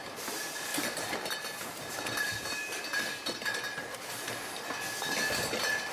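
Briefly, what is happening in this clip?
Automatic wine-bottle labelling machine running on a bottling line: continuous mechanical clatter with glass bottles clinking, over a steady high whine.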